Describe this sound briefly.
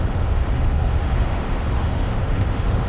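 Outdoor ambience dominated by wind buffeting the microphone as a low, fluctuating rumble.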